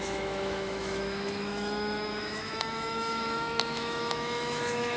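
Engine of a radio-controlled model seaplane running as a steady whine, its pitch climbing slowly. A few sharp ticks come near the middle.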